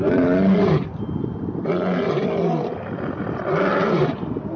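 Male lions roaring: about four long roars in a row, each rising and then falling in pitch, with short pauses between them.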